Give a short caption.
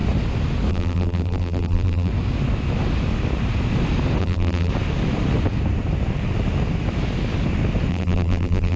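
Steady wind noise on the microphone: a constant low rumble with a fainter hiss above it, unbroken and even in level.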